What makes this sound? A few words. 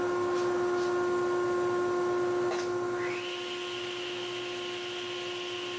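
sanding block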